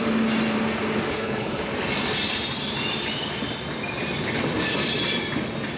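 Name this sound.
train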